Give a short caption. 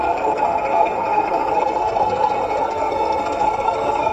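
Recorded Class 08 diesel shunter engine sound played by a 7mm model locomotive's DCC sound decoder, running steadily as the loco moves off.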